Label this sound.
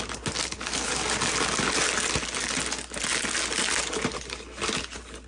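plastic bag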